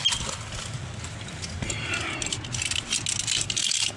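Metal climbing hardware on a harness, such as carabiners and a rope device, jingling and clinking while the climber moves on the rock, with a quick flurry of clinks in the second half.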